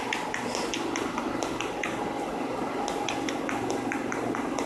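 Small dog licking and nibbling a person's fingers: faint, quick, irregular wet clicks and smacks, several a second.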